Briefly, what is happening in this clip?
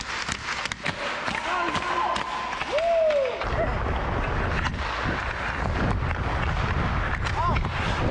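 Hockey skates carving and scraping on ice, with frequent sharp knocks of a stick blade on the puck, picked up by a helmet camera.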